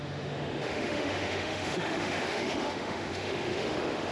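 Small waves breaking and washing up over a sandy beach, a steady rush of surf that grows a little louder after about a second.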